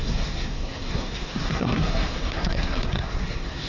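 Leafy brush rustling and scraping against the body and camera as someone pushes through it, with a few sharp twig snaps.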